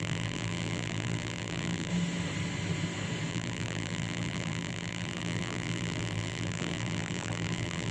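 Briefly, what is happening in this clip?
A wood lathe running steadily with a constant high whine, while a hand-held turning tool cuts the spinning wooden bowl.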